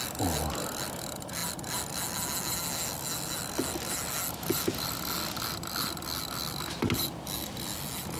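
A fixed-spool fishing reel being wound in while playing a hooked fish: a steady mechanical gear whirr. A few sharp clicks come through it, the loudest a little after seven seconds in.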